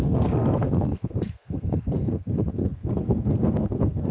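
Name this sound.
microphone noise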